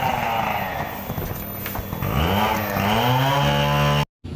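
A small petrol engine running: its pitch drops over the first second or so, then rises again about two and a half seconds in and holds. It cuts off abruptly near the end.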